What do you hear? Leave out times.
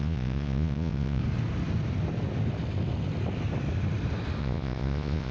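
Engines of a long procession of tractors, many of them vintage, driving past in a steady stream, merging into one continuous drone.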